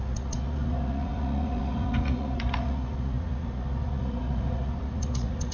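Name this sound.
computer keyboard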